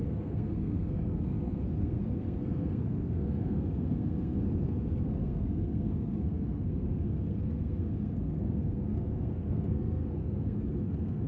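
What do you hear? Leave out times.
Cabin noise of an Airbus A320-232 at takeoff thrust, its two IAE V2500 turbofans running as the airliner leaves the runway and climbs out: a loud, steady rush with a low drone and a few faint steady tones.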